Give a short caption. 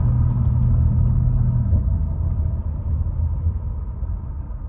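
Car engine and road noise heard from inside the cabin while driving. The noise fades as the car slows almost to a stop.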